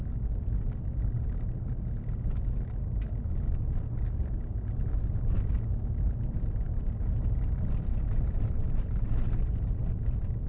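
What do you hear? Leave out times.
Car driving at motorway speed: a steady low rumble of tyre, road and engine noise.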